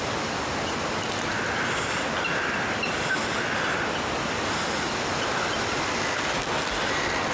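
Woodland ambience: a steady hiss of air through bare trees, with a few short, faint bird chirps between about one and a half and three and a half seconds in.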